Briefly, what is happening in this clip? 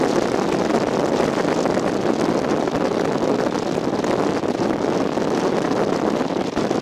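Steady rush of wind and road noise inside the cabin of a moving van.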